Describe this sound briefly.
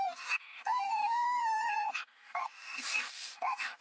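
Spaniel whining in excitement as its owners return after leaving it alone.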